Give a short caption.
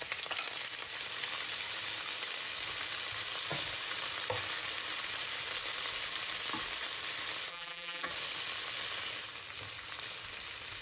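Shrimp sizzling in hot olive oil in a nonstick frying pan, with scattered sharp clicks of metal tongs against the pan as the shrimp are placed and turned.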